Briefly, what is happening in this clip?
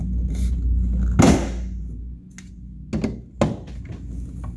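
Hard plastic toy playset pieces being handled and snapped into place: a scatter of clicks and knocks.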